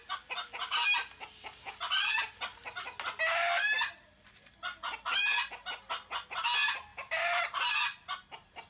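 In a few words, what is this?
chicken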